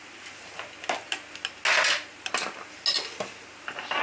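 Plates and cutlery clinking and clattering on a countertop as dishes are set down and moved about: a string of short knocks, the loudest about two seconds in, and a clatter with a brief ringing clink near the end.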